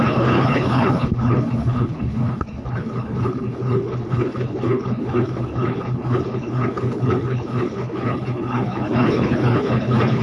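Heidelberg GTO offset printing press running with a steady mechanical hum. Two sharp clicks cut through it about one and two and a half seconds in.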